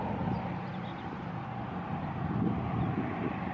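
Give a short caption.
Wind buffeting the camera microphone in uneven gusts.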